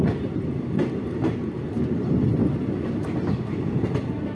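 Passenger train running along the track, heard from an open coach door: a steady low rumble with a few sharp wheel clacks over rail joints at uneven spacing.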